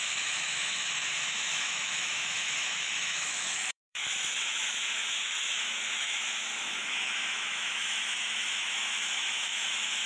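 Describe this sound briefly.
Sandblasting: compressed air and fine sieved sand hissing loudly and steadily from a hand-held improvised nozzle onto the blades of an impulse-reaction turbine rotor, stripping its coating.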